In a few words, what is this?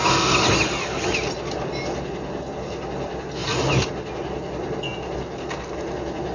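scraping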